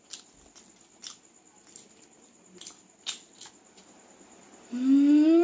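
A child chewing food: scattered wet mouth clicks and smacks about every half second, then a hummed 'mmm' of relish, rising a little in pitch, for about a second near the end.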